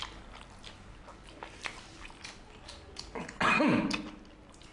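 People eating pork curry and rice by hand: faint chewing and small wet mouth clicks, then one loud short cough about three and a half seconds in.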